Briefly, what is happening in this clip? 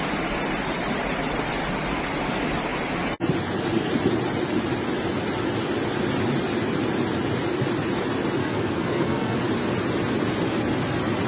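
Steady rushing noise of muddy floodwater torrents, with heavy rain in the first part.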